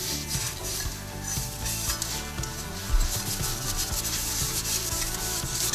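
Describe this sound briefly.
A cloth shop rag rubbing and wiping a dirty snowmobile cover plate, in irregular scrubbing strokes.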